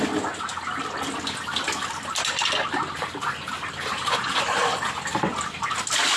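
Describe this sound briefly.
Water trickling and splashing around plastic basins on a wet floor, with scattered knocks.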